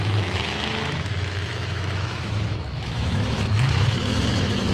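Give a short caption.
Demolition derby cars' engines running and revving, their pitch rising and falling again and again.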